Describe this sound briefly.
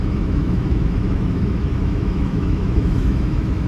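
Steady rumbling road and engine noise heard from inside a moving car.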